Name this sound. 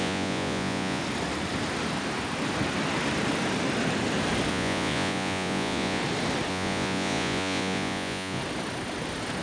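sea waves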